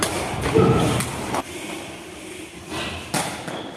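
Sepak takraw ball kicked back and forth by players' feet: a few sharp thuds, echoing in a large sports hall.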